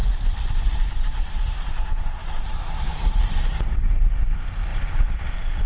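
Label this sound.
tractor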